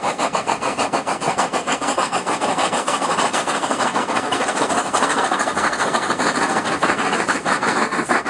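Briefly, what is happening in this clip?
Two Bagnall 0-4-0 saddle-tank steam locomotives working a train together, exhausting hard in rapid, even chuffs.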